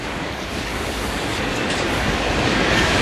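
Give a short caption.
Freight train's boxcars and tank cars rolling past at close range.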